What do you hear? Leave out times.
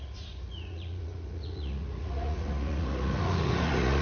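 A motor vehicle passing.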